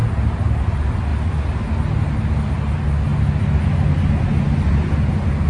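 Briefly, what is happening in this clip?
Steady low rumble of nearby highway traffic.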